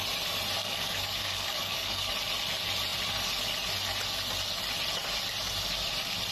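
Green chili, coriander and garlic paste sizzling in hot oil in a kadhai, a steady hiss.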